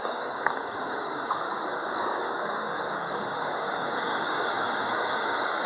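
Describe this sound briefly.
Approaching train: a steady rushing noise that grows slowly louder.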